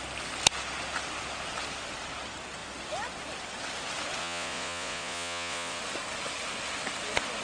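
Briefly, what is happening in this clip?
Steady rushing hiss of water and steam from a geothermal feature.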